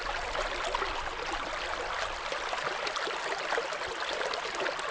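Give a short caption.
Shallow rocky stream running over and between stones in small riffles: a steady rush of water with fine splashing.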